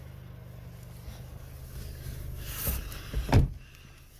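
A car door slams shut about three and a half seconds in, just after a short rustle of someone climbing into the back seat. A steady low hum runs underneath and sounds duller once the door is shut.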